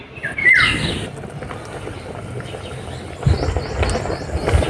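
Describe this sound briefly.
A metal spoon stirs steaming spinach in an aluminium pressure cooker, making a rapid run of clatters and knocks against the pot.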